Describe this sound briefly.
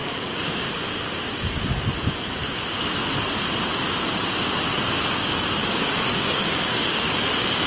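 Storm wind rushing steadily through trees, slowly growing louder.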